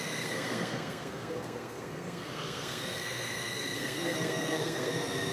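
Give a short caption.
Small electric RC plane's motor and propeller whining in flight.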